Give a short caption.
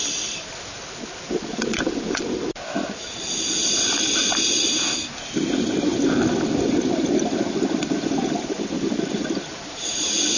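Scuba diver breathing through a regulator underwater.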